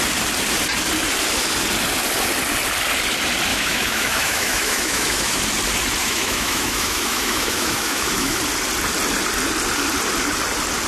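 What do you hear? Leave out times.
Steady rush of running water in shallow water-plaza pools around stepping stones.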